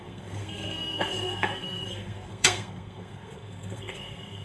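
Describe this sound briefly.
Wooden spatula stirring cream into masala in a nonstick frying pan.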